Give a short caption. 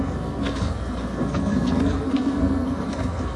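Water running steadily.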